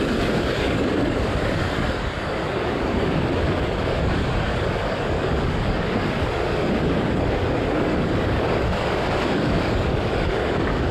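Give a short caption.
Ocean surf washing and breaking over rock ledges, a continuous rush that swells now and then as a wave comes in, with wind buffeting the microphone.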